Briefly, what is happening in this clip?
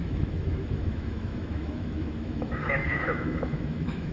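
Soyuz-2.1a rocket engines during ascent: a deep, steady rumble that slowly fades as the rocket climbs away. Voices are briefly heard over it a few times.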